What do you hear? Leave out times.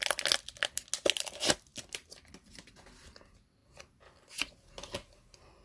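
Foil wrapper of a Pokémon Lost Thunder booster pack crinkling and being torn open by hand.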